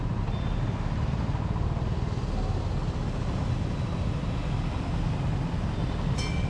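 Low, steady rumble of a small scooter engine riding slowly over rough dirt ground, mixed with street traffic noise; a short high beep sounds near the end.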